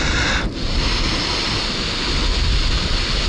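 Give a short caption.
Steady breath blowing into a dry grass tinder bundle around a smouldering ember, a breathy, wind-like hiss, as the ember is coaxed toward flame.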